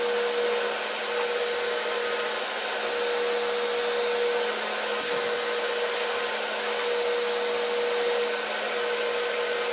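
Steady background hum with a constant tone in it, and a few faint light clicks scattered through.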